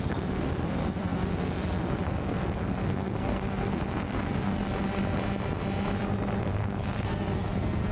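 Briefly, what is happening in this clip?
DJI Phantom 2 quadcopter's motors and propellers heard from the camera mounted on it: a loud, steady multi-tone hum whose pitch wavers now and then as the motor speeds adjust, with wind noise on the microphone.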